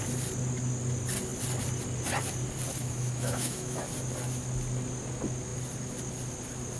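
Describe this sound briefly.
Steady high chorus of crickets and other insects, with clusters of short, sharp dog sounds.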